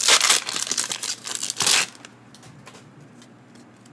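A Pokémon booster pack's foil wrapper being crinkled and torn open, loud crackling that stops about two seconds in.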